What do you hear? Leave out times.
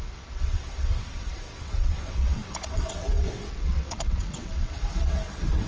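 Computer mouse clicking in four quick groups of two or three clicks each, as wires are placed in a circuit-drawing program, over a low, uneven rumble.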